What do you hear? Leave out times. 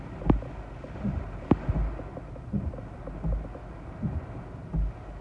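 Rain hitting a car's windshield and roof in many irregular taps, heard from inside the cabin, over deep irregular thuds of wind gusts against the car.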